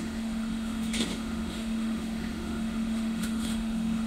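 Popcorn being chewed, a few faint crunches over a steady low hum.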